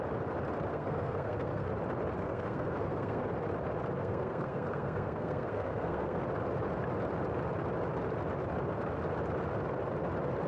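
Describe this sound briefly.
Steady rushing noise, even and unbroken throughout, with no distinct events.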